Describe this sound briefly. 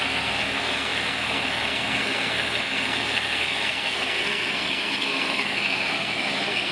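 Cummins diesel generator-set engine running steadily at a constant speed, with its turbocharger and fan. The engine is running on its newly replaced drive belt, with the tensioner removed.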